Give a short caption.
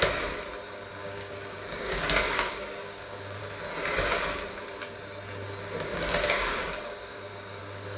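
Electric hand mixer running steadily, its beaters working a crumbly dough in a stainless steel bowl.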